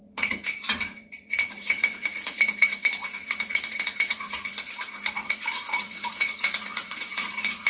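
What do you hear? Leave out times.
Long bar spoon stirring ice in a glass mixing glass: a fast, continuous clinking of ice and spoon against the glass, with a light ringing of the glass.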